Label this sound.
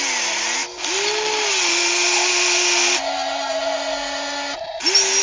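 RC excavator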